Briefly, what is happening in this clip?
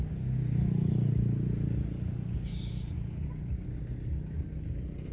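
Street traffic.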